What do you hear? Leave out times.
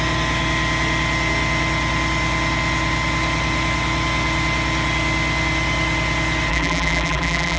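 Skip loader truck's diesel engine idling steadily, with a steady high tone running over the engine sound.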